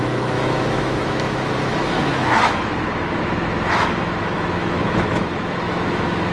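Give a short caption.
Turbocharged Subaru Forester's EJ20 flat-four with a big GT3582 turbo, under way: the engine note rises and falls back several times.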